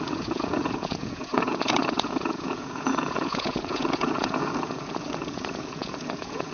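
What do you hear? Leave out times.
Bicycle tyres rolling over a gravel path, with a steady run of small rattles and clicks from the bike.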